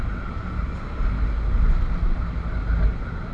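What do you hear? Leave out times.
Wind buffeting the microphone of a moving motorcycle, a heavy uneven rumble over steady engine and road noise.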